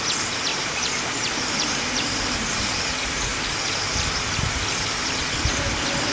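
Outdoor background noise: a steady hiss with many faint, quick high chirps scattered throughout, and a few low rumbles near the middle.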